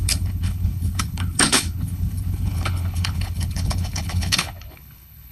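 Ratchet wrench with a 15 mm socket loosening a motor mount bolt: a run of ratchet clicks and metallic clinks, with one louder knock about one and a half seconds in. A steady low hum lies under it and stops about four and a half seconds in.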